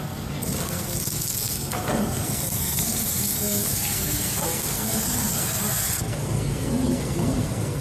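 A slice of fatty, marbled beef sizzling loudly on a small tabletop grill plate. The sizzle stops abruptly about five and a half seconds in.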